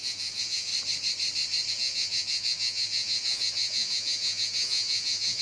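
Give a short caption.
Steady chorus of singing insects: a high, shrill chirring with a fast, even pulse that runs on without a break.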